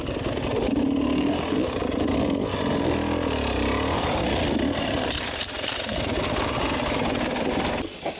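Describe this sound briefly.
Dirt bike engine revving up and down at low speed while it climbs over loose rock, with scattered knocks.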